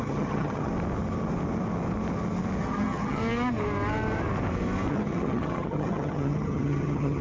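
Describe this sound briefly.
Polaris Switchback Assault 850's two-stroke twin engine running under way as the snowmobile rides across open snow.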